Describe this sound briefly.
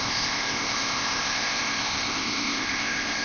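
Handheld hot-air plastic welding gun running steadily, its fan blowing hot air with a constant hiss.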